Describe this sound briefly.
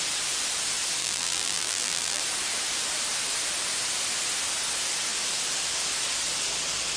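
Mini combine harvester running as it cuts wheat: a steady engine hum under a loud, even hiss.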